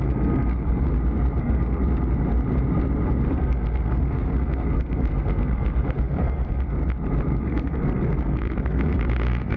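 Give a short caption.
Steady wind rushing over the microphone with road and tyre noise from a road bike riding at speed, with a faint steady whine running underneath.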